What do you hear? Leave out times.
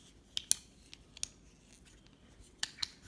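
Sharp plastic clicks and light clatter from a Transformers action figure being handled as its parts are moved. The clicks are scattered and irregular.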